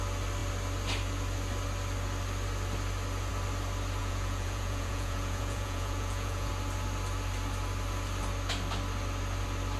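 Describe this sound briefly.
Kale harvester machinery running with a steady low mechanical hum and drone, with a few faint ticks.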